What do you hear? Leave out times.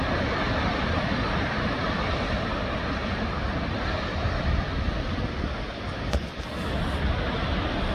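Rough sea surf breaking over volcanic rocks and a stone jetty.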